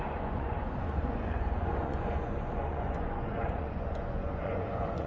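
Outdoor ambience: a steady low rumble, with faint voices in the background.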